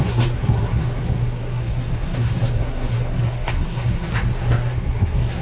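Paper trading cards being shuffled and flipped through by hand: faint, scattered slides and clicks of card stock over a steady low hum.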